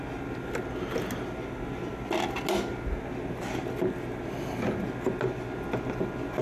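Memory modules being pulled from an early 2008 Mac Pro's memory riser card, their slot latches snapping open: a series of sharp plastic clicks. The loudest are two close together about two and a half seconds in, with more scattered toward the end.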